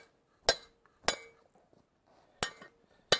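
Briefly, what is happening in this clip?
Hammer blows on a steel part of a tractor's bale-loader fork.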